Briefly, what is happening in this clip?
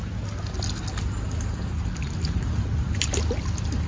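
Mute swans dipping their heads and bills into shallow lake water to feed: light splashing, trickling and dripping water, over a steady low rumble.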